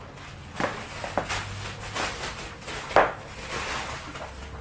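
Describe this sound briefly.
Scattered light knocks and rustling.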